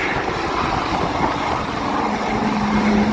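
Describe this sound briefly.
Search-and-rescue helicopter hovering alongside, its rotors and engines making a steady rushing noise while a stretcher is winched up.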